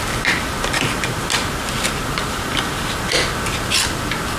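Cardboard jigsaw puzzle pieces being set down and fitted together on a table: a string of light, irregularly spaced taps and clicks.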